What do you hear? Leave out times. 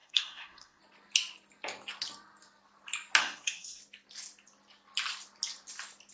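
Wet, irregular smacking and squishing of eating by hand: fingers mashing rice into dal and curry, and open-mouthed chewing.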